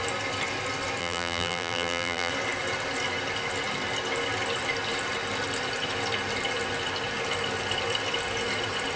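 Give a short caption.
Water refilling a 1984 Crane toilet tank through an old 400 fill valve: a steady hiss of running water with a faint whistle of several held tones.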